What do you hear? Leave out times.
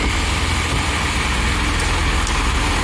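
Diesel multiple unit train approaching and running into the platform.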